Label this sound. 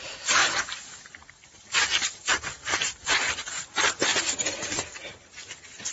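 footsteps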